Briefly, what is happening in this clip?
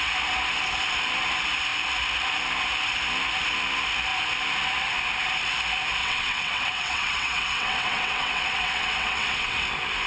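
Kawasaki KX450F dirt bike's single-cylinder four-stroke engine, heard from the rider's own camera at speed. The engine note rises and falls with the throttle under a steady rush of wind noise.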